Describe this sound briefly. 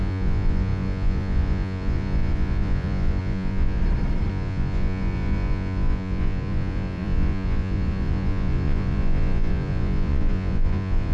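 Steady cabin noise of a Boeing 787-9 airliner in flight: a constant low rumble of engines and airflow, with faint wavering tones above it.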